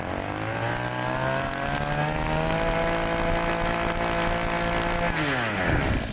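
Shindaiwa two-stroke brush cutter engine on a test run: the throttle is opened about half a second in and the revs climb, it holds at high revs for a few seconds, and then the throttle is released and the revs drop quickly back toward idle.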